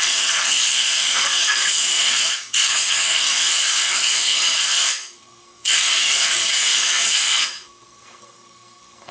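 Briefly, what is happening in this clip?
Compressed air hissing from a blow gun on a coiled air hose, blowing out the passages of a Briggs & Stratton twin-cylinder engine's carburetor to clean it. Three long blasts come first.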